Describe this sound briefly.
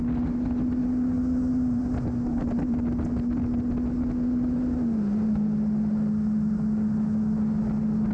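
Motorcycle engine running steadily at highway cruising speed, with wind rushing over the microphone.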